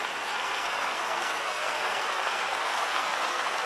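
A large stadium crowd applauding, a steady, even clatter of many hands that holds throughout.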